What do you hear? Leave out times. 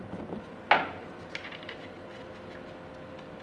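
Workshop handling sounds: scattered clunks and clicks of motorcycle parts and tools being handled and set down.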